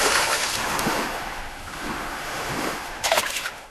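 Water and waves, splashing and washing, fading out to silence near the end.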